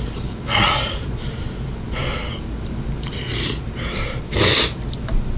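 A man's hard breaths through the mouth, four sharp hissing breaths, the loudest near the end, as he tries to cool a mouth burning from super-hot chili candy.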